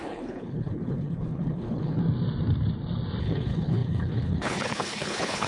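Golf cart driving over a gravel road: a steady low rumble of its running gear and tyres on the stones. Near the end this gives way to a lighter, crackly noise.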